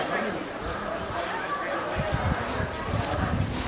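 Indistinct voices of people talking in the background, with a sharp click about two seconds in and a few low thumps after it.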